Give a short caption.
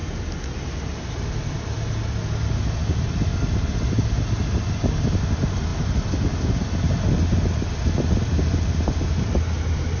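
Steady low rumble of road and engine noise inside a moving car's cabin.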